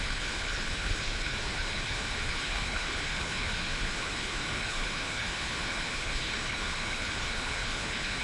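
Steady rushing hiss of waterfalls pouring into a rock pool.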